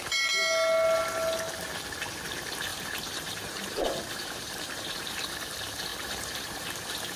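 A piece of metal cookware struck once about half a second in, ringing with a clear metallic tone that fades over about a second and a half. A single sharp knock follows about halfway through, over a faint steady hiss.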